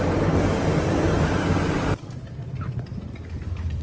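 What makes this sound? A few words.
vehicle engine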